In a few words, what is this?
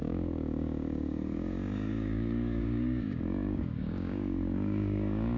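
dirt bike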